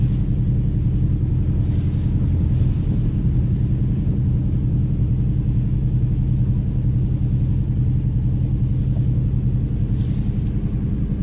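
Fishing vessel's diesel engine running steadily at speed under way, a deep even drone. A few short hisses rise above it now and then.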